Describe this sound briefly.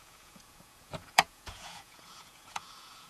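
Scattered sharp clicks and taps at uneven intervals, about seven in all.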